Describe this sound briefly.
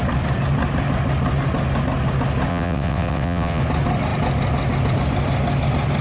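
Engines of slowly passing parade vehicles, chiefly vintage farm tractors, making a steady low drone throughout, with onlookers' voices mixed in.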